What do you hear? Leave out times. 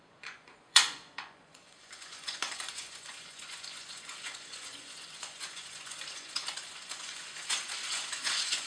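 Turkey slices sizzling and crackling in hot oil as they go into the pan.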